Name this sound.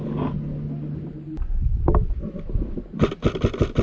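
airsoft gun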